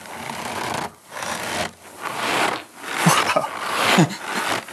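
A bag of cornstarch squeezed in an even rhythm, about six crunches roughly a second apart: the Foley trick for footsteps crunching through snow.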